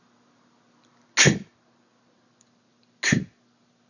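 A voice sounding the letter c's /k/ phoneme twice: two short, breathy 'kuh' bursts about two seconds apart.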